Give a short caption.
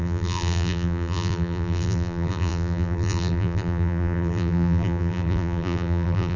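Close-up chewing of fried shrimp tempura eaten with the shells left on: many small crunchy crackles and wet mouth sounds, over a steady low background hum.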